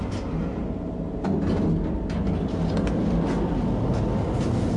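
Steady low mechanical rumble and hum, with a sudden sharp clack about one and a half seconds in and a few lighter clicks and knocks after it.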